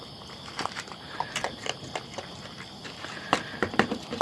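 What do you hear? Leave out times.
Raccoon eating at a plastic dish.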